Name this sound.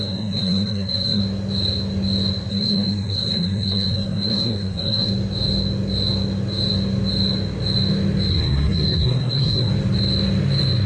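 cricket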